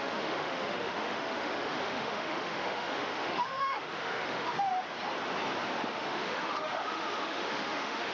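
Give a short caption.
Steady rush of ocean surf breaking and washing around waders.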